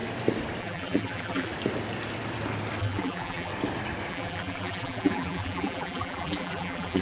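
Light footsteps on concrete, about one every two-thirds of a second, over a faint steady hiss; one step near the end is sharper than the rest.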